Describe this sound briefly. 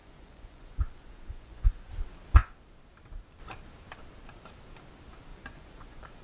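Bench-mounted lever shear cutting sheet metal, giving a string of sharp clicks and clacks as the blade bites through the metal.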